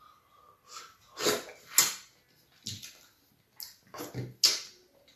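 Close-miked eating sounds as a man eats fufu dipped in Ghanaian light soup with his hand: a string of short, sudden wet sounds.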